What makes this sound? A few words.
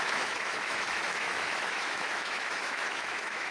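applause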